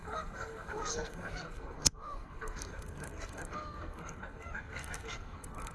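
A flock of geese honking, many short overlapping calls going on all the while, with one sharp click about two seconds in.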